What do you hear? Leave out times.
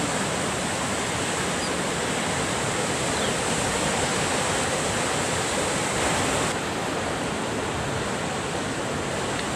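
Ocean surf.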